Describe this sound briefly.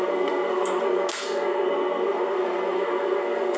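Lionel ATSF operating boxcar's electric unloading mechanism buzzing steadily while the car cycles its door and crewman figure.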